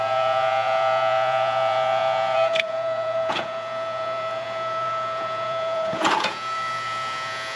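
Hydraulic log splitter's motor and pump running with a steady whine while the ram works a log, with several sharp cracks, loudest about six seconds in, as the wood gives. The whine changes pitch at that point.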